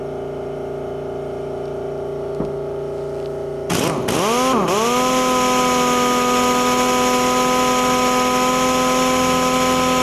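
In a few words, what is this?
impact wrench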